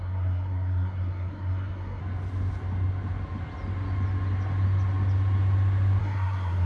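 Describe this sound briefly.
KiHa 48 diesel railcar passing close by.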